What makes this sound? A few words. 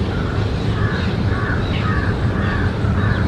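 crow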